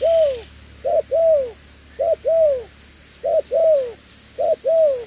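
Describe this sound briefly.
Spotted dove cooing.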